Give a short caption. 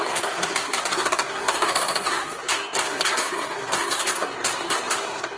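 Film soundtrack of a gunfight.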